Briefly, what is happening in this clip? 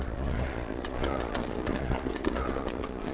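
Mountain bike ridden fast down a dirt trail: tyre rumble on the ground, with frequent clicks and rattles from the bike, and wind noise on the microphone.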